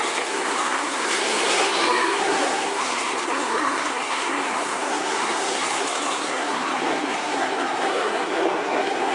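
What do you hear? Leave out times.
A pack of late model stock cars racing, many V8 engines running at once, their pitch rising and falling as the cars lift into the turns and accelerate out.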